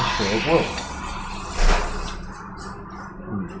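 Voices laughing briefly at a table, with a sharp knock about two seconds in and another short laugh at the end, over a steady low hum.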